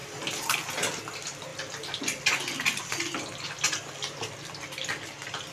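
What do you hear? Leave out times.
Boiled eggs deep-frying in hot oil in a steel kadhai: a steady sizzle with frequent small crackling pops.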